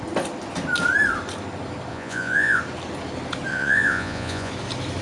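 An animal's short whistled call, rising then falling, repeated three times about every second and a half.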